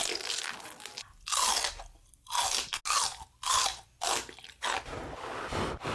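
Close-miked eating sounds: about eight loud, crisp crunching bites into raw celery and broccoli and a kielbasa sausage, then softer chewing near the end.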